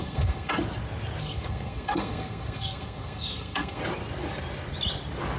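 Wooden spatulas knocking against a large metal pot as a big batch of fried noodles is tossed and stirred: irregular clacks about a second or so apart. Short high bird chirps sound between the knocks.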